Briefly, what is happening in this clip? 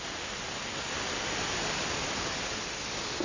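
Bordeaux wine squirted onto a hot flat-top griddle around a burger patty, sizzling and hissing steadily as it boils off into steam.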